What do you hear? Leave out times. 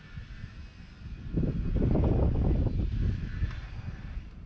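Hands working among engine-bay hoses.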